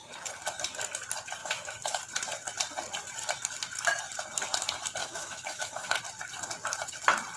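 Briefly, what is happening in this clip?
Wooden spoon stirring thick curry in a clay pot: rapid small clicks and scrapes.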